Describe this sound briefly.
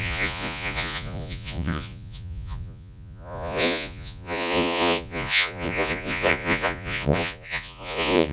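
Close-miked slurping and chewing of instant ramen noodles eaten with chopsticks. The first stretch is quieter, with small clicks and two short slurps.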